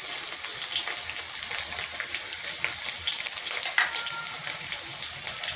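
Oil sizzling in a metal kadai as a masala of tomato, ginger, chillies and freshly added turmeric fries down: a steady high hiss with fine crackles throughout.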